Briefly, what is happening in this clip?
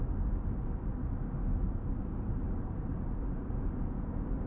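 Steady road and engine noise inside the cab of a 2020 Chevrolet Silverado pickup with the 3.0-litre Duramax inline-six turbodiesel, cruising, a low, even rumble with no changes.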